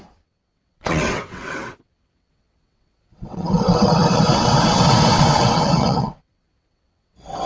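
Crocodile calls played one after another with dead silence between them: a short burst, then a two-part burst, then a longer, noisy call lasting about three seconds, and another call beginning near the end.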